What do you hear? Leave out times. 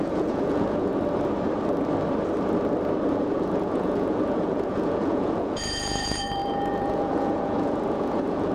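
Steady running noise inside the cab of Class 87 electric locomotive 87033 travelling at speed, wheels on rail with a constant hum.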